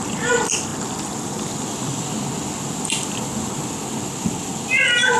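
A cat meowing: a faint short meow about half a second in and a longer, louder falling meow near the end, with two sharp clicks in between.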